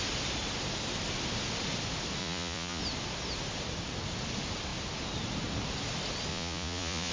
workum, slinkewei: bird sanctuary - the city, the country & me: reed swaying in the wind
the city, the country & me: june 24, 2015
Workum, Netherlands, 24 June 2015